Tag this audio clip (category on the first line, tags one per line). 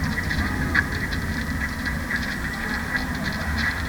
Soundscapes > Nature
artistic-intervention
data-to-sound
Dendrophone
natural-soundscape
nature
raspberry-pi
soundscape